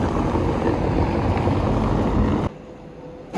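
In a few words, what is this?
wind noise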